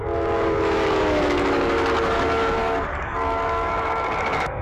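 Locomotive air horn blowing a chord of several notes over the low rumble of the train. The chord sags in pitch about one and a half seconds in, falters briefly about three seconds in, and cuts off sharply near the end.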